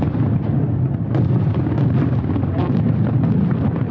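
Fireworks display going off continuously: a dense low rumble of bursts with sharp cracks on top, the sharpest a little over a second in and another at about two seconds.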